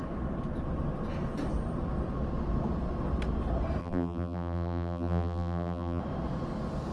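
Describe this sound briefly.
Keihan limited express electric train running on the rails, heard from inside the car: a steady rumble.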